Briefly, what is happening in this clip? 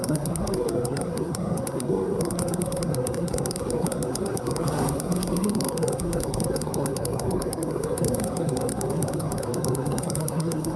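Car cabin noise while driving, heard from inside the car: a steady low road and engine rumble with a steady humming tone over it.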